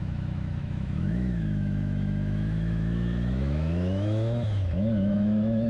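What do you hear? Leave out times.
Triumph Daytona 675's inline-three engine with an Arrow aftermarket exhaust idling steadily at a standstill.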